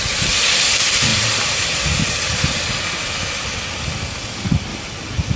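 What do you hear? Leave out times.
Hot pot of curry soup sizzling and hissing as liquid is poured in from a small bowl.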